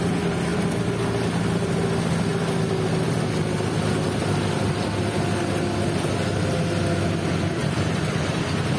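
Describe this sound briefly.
Vehicle engine running steadily while under way, under dense road and wind noise from the moving vehicle.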